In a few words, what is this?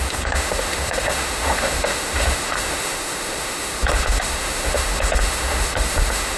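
vehicle rattle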